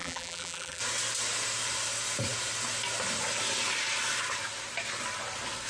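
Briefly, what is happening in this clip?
Freshly added raw mutton sizzling in hot oil and onion-tomato masala in an aluminium pressure cooker as a ladle stirs it, with several sharp clinks of the ladle against the pot.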